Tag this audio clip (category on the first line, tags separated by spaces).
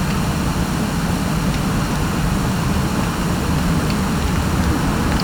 Soundscapes > Nature
raspberry-pi soundscape